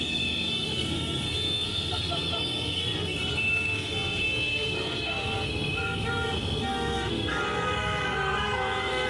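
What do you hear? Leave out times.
Many vehicle horns sounding together and held on.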